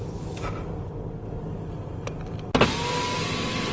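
Car cabin noise: a steady low engine and road rumble from the car creeping along in a queue. About three-quarters of the way in the sound jumps to a louder hiss with a steady whine.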